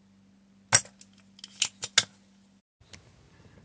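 A spring-loaded desoldering pump firing: one sharp snap about a second in, then a few fainter clicks, over a faint steady low hum. The pump is clearing solder from stepper-motor holes in a circuit board.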